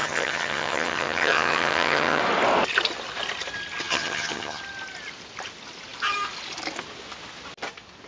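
Water poured from a large plastic jug into a stainless steel pot, a steady splashing pour into water already in the pot that stops sharply about two and a half seconds in.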